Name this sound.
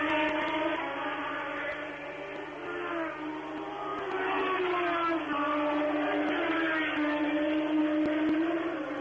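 racing car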